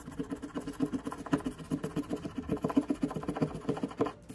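Scratch-off lottery ticket being scratched with a scraper in quick, even back-and-forth strokes, about eight a second, stopping shortly before the end.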